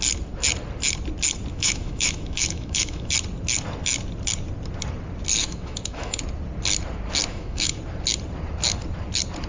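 Small hand ratchet clicking as it is worked back and forth to lightly snug down a bolt on the end of a motorcycle crankshaft. A steady run of sharp clicks, about two or three a second.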